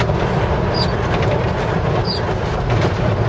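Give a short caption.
Steady engine and tyre noise heard from inside the cab of a 1955 Chevrolet 3100 half-ton pickup driving on a wet road.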